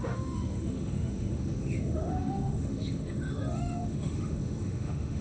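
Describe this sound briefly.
Scattered short animal calls, squeaks and chirps, some arching or rising in pitch, over a steady low background rumble and a thin, constant high tone.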